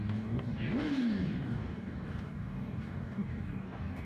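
A motor vehicle engine revs briefly up and back down about a second in, over a steady low engine hum.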